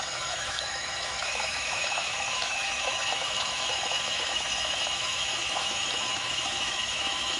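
Tap water running steadily from a held-down push tap and splashing into a small metal bowl.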